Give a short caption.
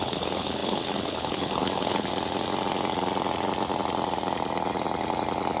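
Miniature inline four-cylinder model engine of a brass crawler tractor running fast with a high, rapid buzz.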